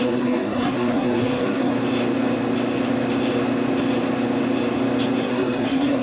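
Steady machine hum: a strong low drone with a faint high whine above it.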